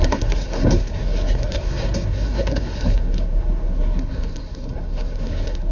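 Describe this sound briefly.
Inside a car: the steady low hum of the running car.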